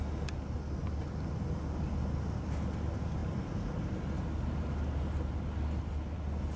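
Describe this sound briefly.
Passenger train running at speed, heard from inside: a steady low rumble with a few faint clicks and knocks.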